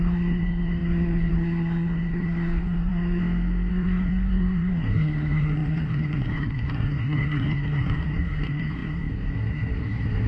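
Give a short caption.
Motorcycle engine running at a steady cruise.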